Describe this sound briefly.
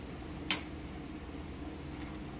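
Metal tongs clinking and scraping against a stainless steel pot as pieces of boiled corn on the cob are picked out.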